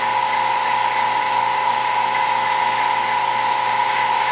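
Steady background hum with a constant mid-pitched tone, unchanging throughout: workshop room tone from running equipment.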